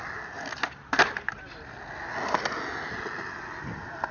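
Skateboard wheels rolling on concrete, with sharp wooden clacks as the board hits the ground, the loudest about a second in and another about a second and a half later.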